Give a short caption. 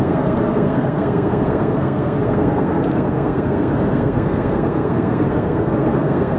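Steady drone of a jet airliner in flight, engine hum and rushing air heard from inside the passenger cabin.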